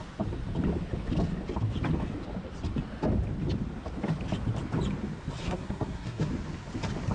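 Swan-shaped pedal boat under way: its paddle wheel churns the water while the pedal drive and plastic hull give off irregular clicks and knocks, one louder knock about two and a half seconds in. Wind rumbles on the microphone.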